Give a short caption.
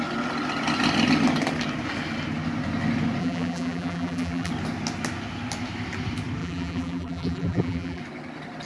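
1986 Ford Thunderbird's catless, straight-piped dual exhaust with side-exit turndowns, the engine running at low speed as the car moves, its level rising and falling.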